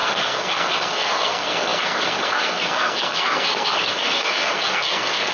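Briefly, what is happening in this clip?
Chorus of many frogs calling at once, a dense mass of short overlapping pulsed calls.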